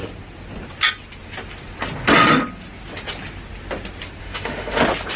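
Handling noises as a ratchet tie-down strap holding a scooter to its stand is undone: a sharp click about half a second in, then two short clattering rasps.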